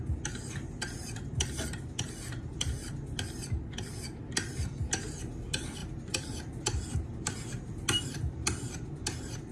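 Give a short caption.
A 1500-grit stone on a KME guided sharpener's rod stroked along a knife edge.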